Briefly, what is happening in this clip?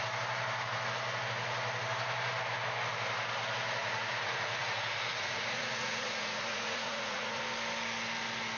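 John Deere 7530 tractor's six-cylinder diesel engine running steadily under load, with its front and rear mowers running and cutting grass.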